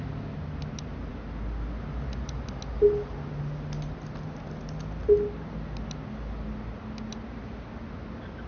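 Typing on a laptop keyboard in short bursts of clicks. Twice, at about two and a half and five seconds in, a short low ping sounds as a new chat message arrives; the pings are the loudest sounds.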